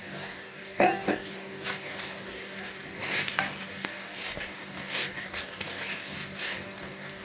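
A hand mixing chapati dough of wheat flour moistened with milk and water in a plastic bowl: soft, wet squishing and rustling as the shaggy dough is pressed and turned. Two sharp knocks against the bowl about a second in are the loudest sounds.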